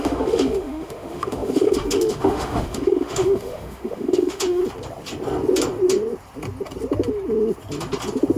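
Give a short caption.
Domestic pigeons cooing over and over, low coos following one another through the whole stretch, with a few short rustles and taps among them.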